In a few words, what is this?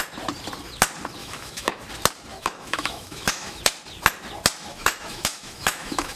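forging hammer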